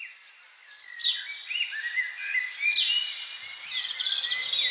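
Birdsong in forest: clear whistled notes sliding up and down in pitch, repeated phrase after phrase, with a fast trill near the end, over a faint steady hiss.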